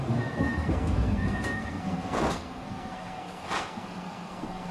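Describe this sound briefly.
Electric tram running on rails.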